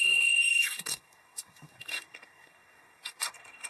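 Electric blade coffee grinder running with a steady high whine as it grinds cacao nibs, cutting off about half a second in. A few light clicks of a spoon against a glass jar follow near the end.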